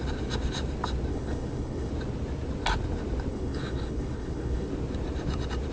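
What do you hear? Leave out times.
Scratchy handling noise: fingers scraping and tapping on the brushed stainless-steel back of an iPod touch as it is turned in the hand. There are a few sharp clicks.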